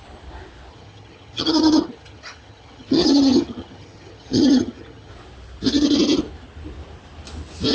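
Nigerian Dwarf goat bleating five times, short calls spaced a second or more apart.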